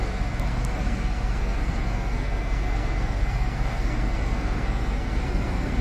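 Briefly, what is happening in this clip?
Heavy truck's diesel engine running steadily with a low, even hum, heard from inside the cab.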